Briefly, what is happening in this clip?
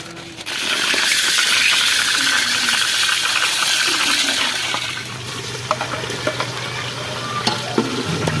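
Outdoor cooking sounds.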